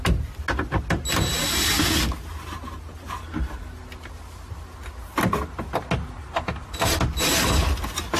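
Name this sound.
cordless drill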